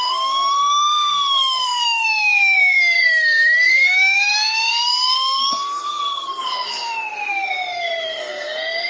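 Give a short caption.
Police escort siren wailing.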